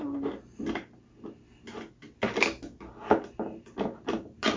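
Toy plastic dishes clattering as they are handled and stacked in a small plastic drying rack: an irregular series of light clicks and knocks.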